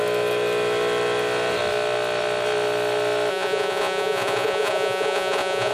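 Delonghi EC-155 espresso machine's vibration pump buzzing steadily after the knob is turned from steam to brew, with steam and hot water hissing out of the empty group head. This flush is temperature surfing: it vents the overheated boiler down toward brewing temperature. The buzz stops near the end.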